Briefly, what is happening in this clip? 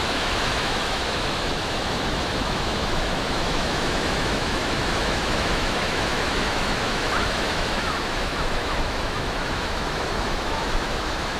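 Ocean surf: a steady wash of waves breaking on the beach.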